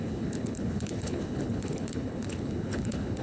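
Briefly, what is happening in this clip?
Bonfire of dry twigs and sticks burning, crackling with frequent sharp snaps and pops over a steady low rushing noise.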